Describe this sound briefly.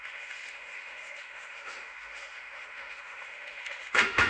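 Chopped fresh coriander and garlic sizzling in hot olive oil in an aluminium pot, a steady crackling hiss.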